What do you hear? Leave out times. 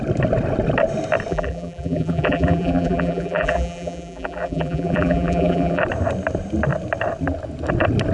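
A scuba diver breathing through a regulator, heard underwater: repeated bubbling, crackling bursts of exhaled air venting from the regulator, over a steady muffled hum.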